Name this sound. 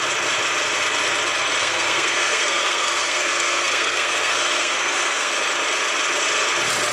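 milling machine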